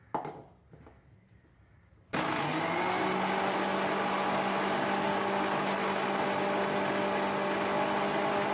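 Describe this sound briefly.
Electric mixer grinder grinding chopped ginger with water: two short knocks.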